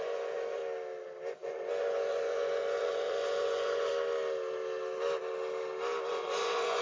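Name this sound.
steam locomotive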